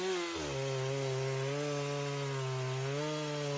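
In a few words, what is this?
chainsaw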